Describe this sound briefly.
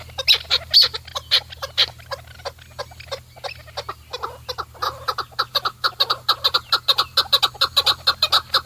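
A chukar partridge calling.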